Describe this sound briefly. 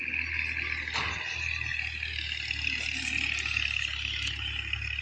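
Outdoor field ambience: a steady high-pitched chorus of frogs and insects over a low, steady hum.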